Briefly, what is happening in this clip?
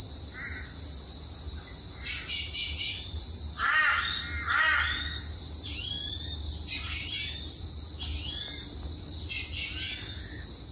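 Steady high-pitched insect drone with wild birds calling over it: short repeated chirps and a few harsh, cawing calls.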